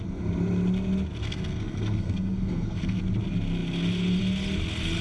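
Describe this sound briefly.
Car engine driven hard through an autocross cone course, its pitch repeatedly rising under acceleration and dropping as the driver lifts. Heard from outside the car, under steady road and wind noise.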